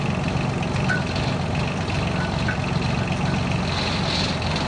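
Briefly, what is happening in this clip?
Engine of a homemade well-drilling rig running steadily.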